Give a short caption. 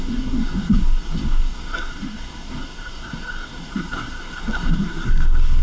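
Water sloshing and slapping against a small fishing boat's hull.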